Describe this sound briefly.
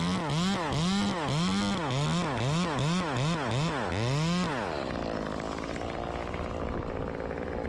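Two-stroke chainsaw cutting a live oak limb.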